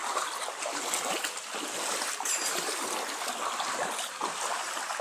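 Feet wading and splashing through shallow floodwater, over a steady hiss of moving water.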